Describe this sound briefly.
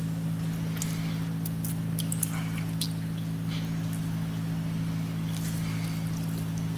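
A steady low hum that does not change, with a few faint soft clicks and rustles over it.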